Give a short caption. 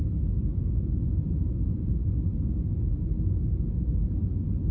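Steady low rumble of an airliner in flight, heard inside the cabin at a window seat: engine noise and rushing air during the descent on the landing approach.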